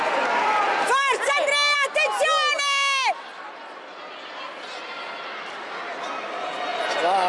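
Several loud, high-pitched shouts between about one and three seconds in, the last one held longest. A lower, steady murmur of the crowd follows, and voices rise again near the end.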